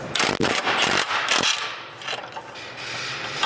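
Milwaukee cordless impact wrench hammering on a catalytic converter flange bolt through a long extension, in two short bursts about half a second and half a second in.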